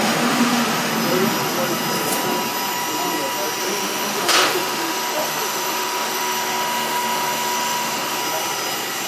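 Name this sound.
storage crane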